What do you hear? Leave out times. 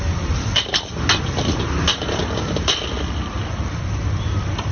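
Steel ladle clanking and scraping against an iron wok while shredded cabbage and vegetables are stir-fried, over a steady hiss.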